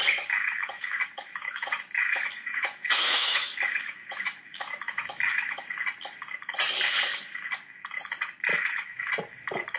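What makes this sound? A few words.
ringing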